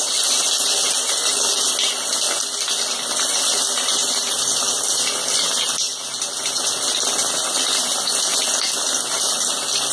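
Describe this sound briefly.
A bread roll deep-frying in hot oil.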